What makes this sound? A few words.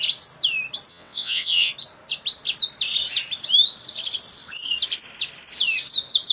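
songbird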